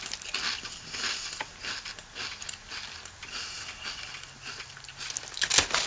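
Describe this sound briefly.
A person crunching and chewing hot and spicy potato chips.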